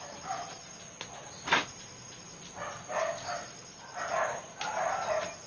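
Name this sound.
animal calls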